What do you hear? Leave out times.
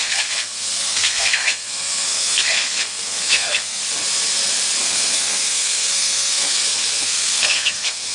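Light handling clicks and rustles.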